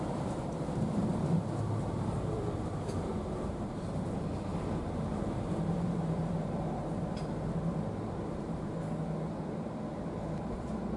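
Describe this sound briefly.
MAN D2066 inline-six diesel and ZF EcoLife six-speed automatic gearbox heard from inside the bus cabin as the bus drives. The engine note shifts pitch in steps, with a few rising whines, and there are occasional light rattles.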